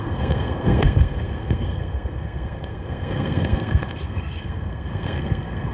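A golf club striking the ball on a pitch shot: one crisp click about a second in, over steady outdoor background noise.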